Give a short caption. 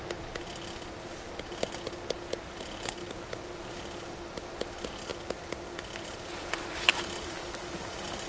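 A metal spoon stirring in a steel camping mug, with light scattered clinks.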